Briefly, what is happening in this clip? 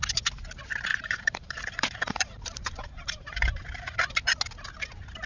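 Wet cat food cans and a metal spoon clinking and tapping against stacked plastic plates as food is dished out: a run of sharp clicks and knocks.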